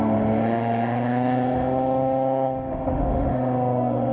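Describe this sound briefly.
Audi RS3's turbocharged five-cylinder exhaust recorded close to the tailpipes while the car accelerates hard, the note rising through the revs and dropping sharply at each of several gear changes. Several of the shifts carry a short sharp crack.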